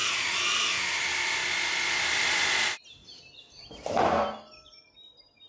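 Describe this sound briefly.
Electric mini chopper run in a few short pulses.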